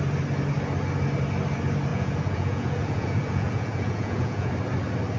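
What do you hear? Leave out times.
Truck engine running steadily at cruising speed with tyre and road noise, heard from inside the cab as a low, even drone.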